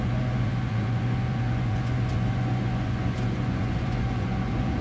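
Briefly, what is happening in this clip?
Steady Boeing 777-300ER cabin noise.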